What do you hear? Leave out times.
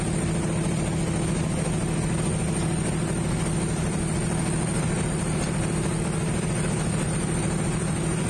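Fishing boat's engine running steadily under way, a loud even drone that does not change, with the rush of the wake mixed in.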